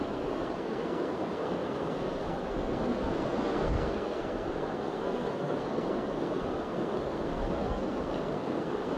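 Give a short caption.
River rapids rushing steadily, a constant wash of water noise.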